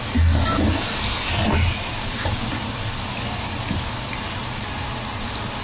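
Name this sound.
deep frying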